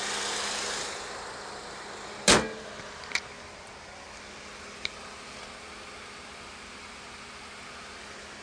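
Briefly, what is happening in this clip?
2008 Acura TSX's 2.4-litre i-VTEC four-cylinder idling steadily with the hood open.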